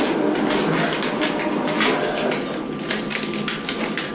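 Graphtec cutting plotter running a small test cut in window tint film, with short clicking and rustling strokes and a thin steady whine coming in about halfway through. Near the end, the tint film rustles as it is handled by hand.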